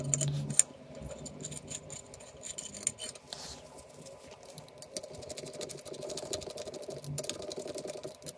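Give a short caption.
Hand tools and small metal parts being handled during outboard water-pump work: a run of light, irregular clicks and taps.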